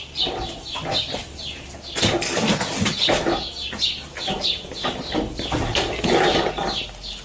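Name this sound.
air hose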